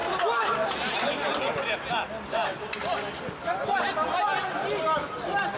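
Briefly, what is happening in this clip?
Indistinct shouts and calls of men's voices.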